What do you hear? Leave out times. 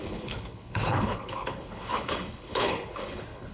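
Cloth tote bags being handled and packed: about four short bursts of fabric rustling and rubbing.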